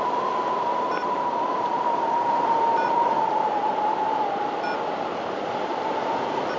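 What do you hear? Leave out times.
Wind rushing over the camera on a hang glider in flight.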